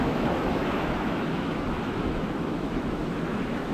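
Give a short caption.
Ocean surf breaking and washing up a sandy beach, a steady rush that swells a little now and then, with wind buffeting the microphone.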